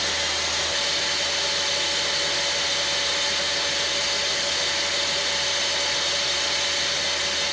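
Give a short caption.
Small metal lathe running steadily, a constant hum with a high whine, as a carbide insert tool turns a brass rod down into a bolt.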